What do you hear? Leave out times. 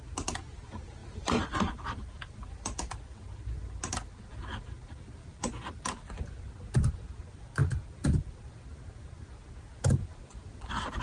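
Dell laptop keyboard and touchpad clicking.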